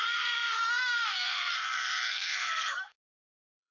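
One long, high-pitched scream that wavers about a second in, drops in pitch, and cuts off suddenly near three seconds.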